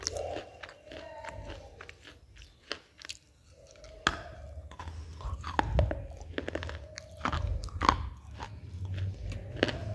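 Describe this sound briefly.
Black shale stone being bitten and chewed up close: many sharp, irregular crunches as pieces break off and are ground between the teeth.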